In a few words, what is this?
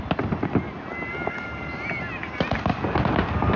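fireworks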